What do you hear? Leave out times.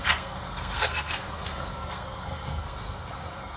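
Pot of chicken soup with diced vegetables simmering: faint, irregular bubbling pops and drips from the broth.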